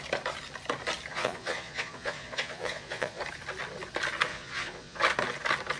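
Metal spoon stirring milk and water in a plastic bowl to dissolve sugar, with quick, irregular ticks and scrapes of the spoon against the bowl. The stirring stops shortly before the end.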